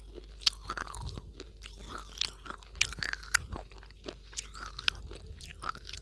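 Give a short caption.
Close-miked biting and chewing of a hard, white, chalk-like block: many short sharp crunches and snaps.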